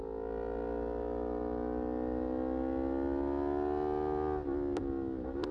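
Yamaha R3's 321 cc parallel-twin engine through an Arrow aftermarket exhaust, pulling with the revs climbing steadily. Near the end the revs drop sharply twice as gears are changed, with two sharp clicks, over a low wind rumble.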